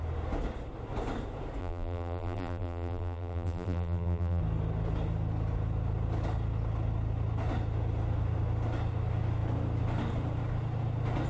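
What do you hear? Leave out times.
Diesel railcar under way: the engine's low drone with steady tones, and wheels clicking over rail joints.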